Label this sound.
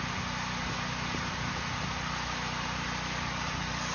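sawmill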